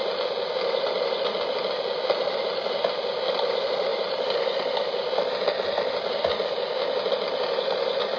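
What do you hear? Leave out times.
Steady rain: an even hiss of falling drops with many small ticks running through it.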